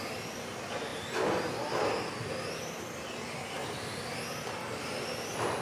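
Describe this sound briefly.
Several electric 1:10 RC touring cars racing in a hall, their motors whining and sweeping up and down in pitch as they accelerate and brake, over tyre noise and the hall's echo.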